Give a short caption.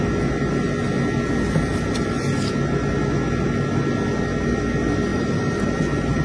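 A steady machine hum with several held tones, the kind a fan, motor or ventilation unit gives; a few faint light ticks sit on top of it.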